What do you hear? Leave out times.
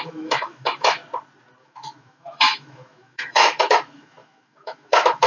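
Sharp plastic clicks and rattles from foam Nerf darts being pushed into a plastic Nerf dart clip by hand. The clicks come in irregular little clusters of several at a time, with short pauses between them.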